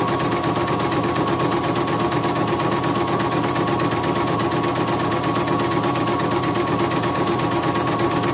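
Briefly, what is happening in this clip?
CNY computerised embroidery machine stitching a design, its needle mechanism running at a steady rapid rhythm. It runs smoothly, its rough, grinding rotation repaired.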